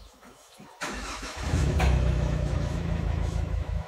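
An engine comes on about a second in and settles into a steady low hum.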